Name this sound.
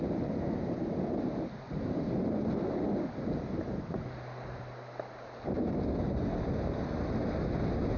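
wind and waves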